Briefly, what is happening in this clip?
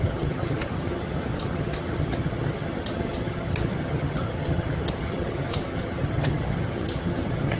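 Juggled balls landing in the hands.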